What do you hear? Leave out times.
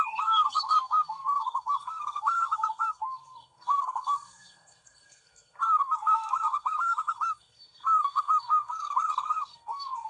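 Zebra doves (perkutut) cooing.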